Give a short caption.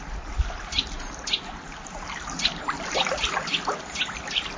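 River water trickling and pouring.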